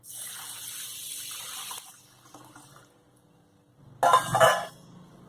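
Water poured from a steel vessel into a steel bowl of urad dal and fenugreek seeds, a splashing pour lasting about two seconds. About three and a half seconds in, a brief, louder double clatter.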